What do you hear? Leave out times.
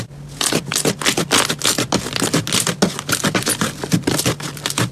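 Hands squeezing and poking slime, a dense run of crackling, popping clicks as trapped air is pressed out.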